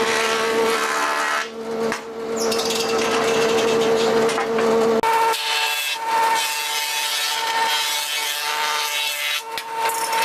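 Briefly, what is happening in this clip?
Benchtop jointer running, its cutterhead shaving the edges of pine boards fed across it pass after pass: a steady motor whine with the rasp of cutting wood, and short dips between boards.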